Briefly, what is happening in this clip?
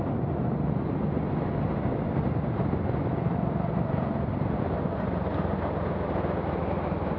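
Go-kart running at racing pace, heard from the driver's helmet: its motor drones steadily throughout.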